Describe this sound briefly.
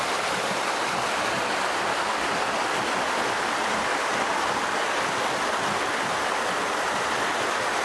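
Creek water rushing over and between boulders in a small cascade.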